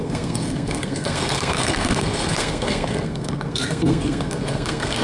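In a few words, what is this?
chip bag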